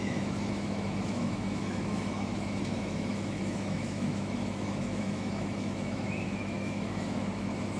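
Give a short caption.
Steady mechanical hum and water noise of reef aquarium equipment, such as pumps and flow circulation, with a constant low drone and a thin high tone over it.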